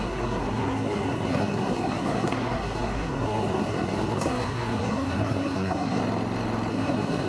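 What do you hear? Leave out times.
Polaris Sportsman ATV engine running as the quad is ridden slowly over snow.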